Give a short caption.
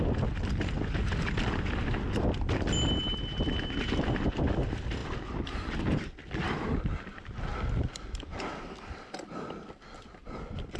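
Wind rushing over the microphone as a mountain bike descends a trail at speed, with the bike rattling and knocking over rocks and roots.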